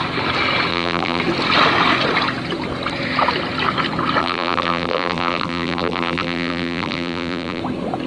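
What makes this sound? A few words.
water splashing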